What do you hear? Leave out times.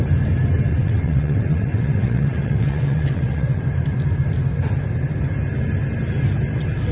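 Passenger train rolling slowly along a station platform: a steady low rumble with a few faint clicks.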